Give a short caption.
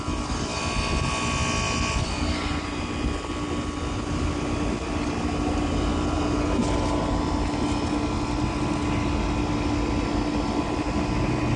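Bryant Legacy Line 214DNA heat pump's outdoor unit running a defrost cycle: a steady mechanical hum with a few steady tones. It is a dry defrost, the coil not frozen.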